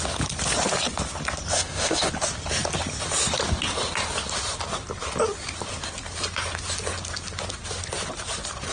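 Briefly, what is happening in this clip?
Six-week-old livestock guardian dog puppies moving about and playing: faint scattered scuffling and clicking, with a few brief puppy vocalisations now and then.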